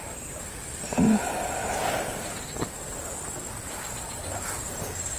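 Outdoor ambience with a steady high-pitched insect drone, broken by one short vocal grunt about a second in and a sharp click about two and a half seconds in.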